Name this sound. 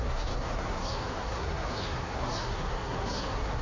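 bird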